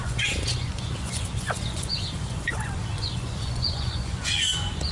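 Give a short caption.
Northern bobwhite quail calling softly.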